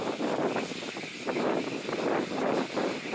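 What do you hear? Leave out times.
ATR 42 twin turboprop engines running as the aircraft taxis, heard as a rough, uneven rushing with many irregular surges.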